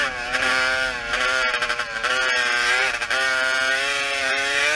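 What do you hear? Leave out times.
Race quad's engine heard onboard, revving hard and falling away over and over as the throttle is opened and shut.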